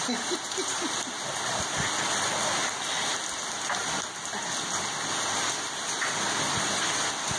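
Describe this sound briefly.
Steady rain falling, with a few short knocks scattered through it.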